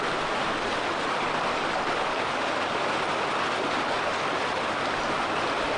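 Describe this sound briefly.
Shallow, fast river riffle rushing over stones, a steady even rush of water.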